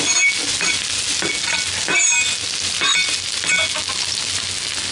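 Sliced onions frying in hot oil in a stainless steel skillet: a steady sizzle with sharp crackles and pops scattered through it.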